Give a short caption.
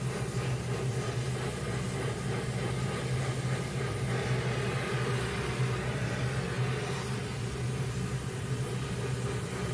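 Oxy-fuel gas torch flame hissing steadily as it works on a steel pipe, throwing sparks.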